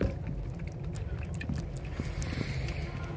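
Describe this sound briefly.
A cat eating from a bowl: faint chewing clicks.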